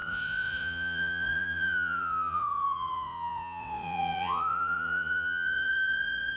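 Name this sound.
siren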